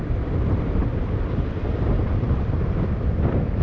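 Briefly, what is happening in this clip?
Steady wind buffeting the microphone of a camera on a moving vehicle, a dense rushing noise strongest in the lows, with road noise underneath.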